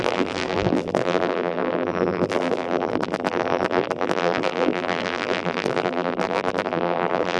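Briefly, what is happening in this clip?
New Year's Eve fireworks and firecrackers going off all over a city: countless bangs and crackles overlapping into one continuous crackling, with occasional short whistles.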